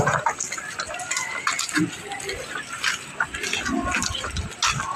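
Footsteps on a concrete lane: light, irregular taps and clicks as people walk, with faint background noise.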